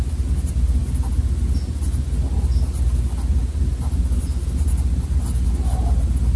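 Charcoal pencil scratching faintly on paper in quick, irregular scribbling strokes, over a low steady hum.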